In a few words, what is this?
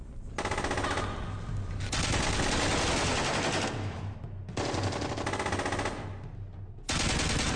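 gunfire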